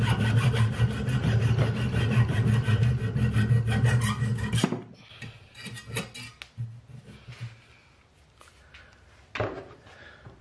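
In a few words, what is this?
hand saw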